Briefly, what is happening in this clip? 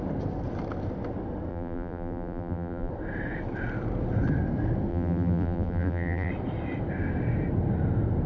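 Engine and road noise inside a moving car's cabin: a steady low rumble that grows louder and eases off again.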